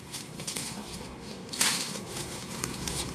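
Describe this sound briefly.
Kittens scrambling over a pile of red onions: the dry, papery onion skins crinkle and rustle in irregular bursts, with small clicks and knocks as the onions shift.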